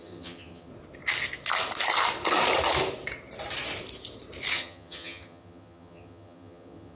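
Packaging being crinkled and torn open in a run of short crackly rustles, starting about half a second in and stopping a little past halfway.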